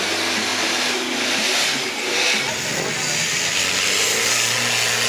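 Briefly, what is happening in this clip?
Off-road 4x4 engines revving under load.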